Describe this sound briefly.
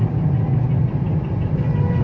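Car driving on a city street, heard from inside the cabin: a steady low rumble of engine and tyre noise.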